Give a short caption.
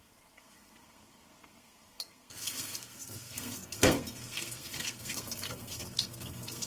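Kitchen tap running and splashing over a bunch of leafy greens being washed by hand, the water falling into a stainless steel bowl in the sink.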